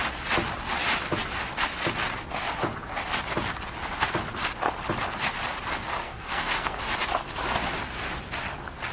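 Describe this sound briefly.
Hand kneading and stirring a damp, crumbly bait mix inside a plastic bag.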